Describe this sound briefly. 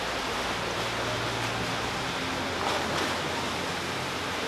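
Swimmers splashing through laps in an indoor pool, a steady wash of water noise with a low hum underneath.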